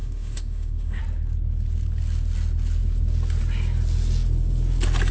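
A motor vehicle's engine running outside, a low steady drone that grows louder, with a few light knocks and a brief rustle as a loaded bicycle is shifted about.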